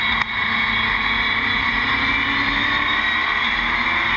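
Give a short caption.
Race car's engine running loud, heard from inside the cockpit, its revs rising and falling in long sweeps.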